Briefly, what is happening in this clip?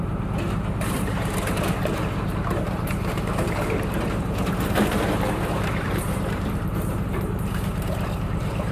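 A narrowboat's engine running steadily while thin ice crunches and crackles irregularly against the hull as the boat breaks through it, with a few louder cracks.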